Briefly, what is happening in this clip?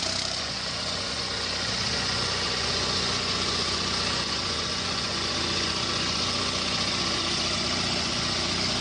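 Captain 25 hp compact tractor's diesel engine running steadily under load while it drives a rotavator tilling the soil.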